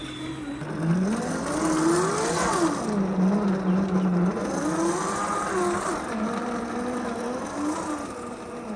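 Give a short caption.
Electric motor and gearbox of an RC rock crawler whining as it crawls over rock, the pitch rising and falling as the throttle is worked.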